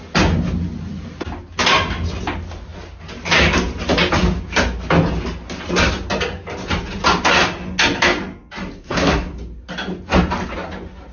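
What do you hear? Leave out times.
Irregular knocks, clacks and scrapes of a wooden cabinet panel being pried and worked loose by hand.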